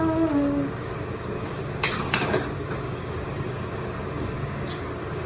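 A metal utensil clinks and scrapes against a cooking pot a few times as noodles are tossed in it, over a steady low background hum. A sung note trails off about a second in.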